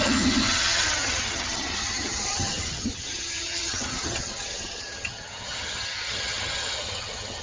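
Small electric motor of a cordless power scrubber running steadily, its pitch wavering as the brush is pressed onto the car's floor carpet, over a steady hiss, with a few light knocks.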